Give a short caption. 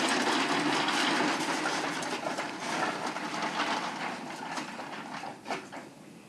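Hard plastic wheels of a toddler's ride-on toy car rolling over rough asphalt, a gritty rattling rumble.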